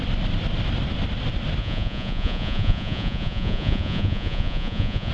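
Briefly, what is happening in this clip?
Niagara's Horseshoe Falls: the loud, steady rush of water plunging into the basin, an unbroken noise with a deep rumble beneath.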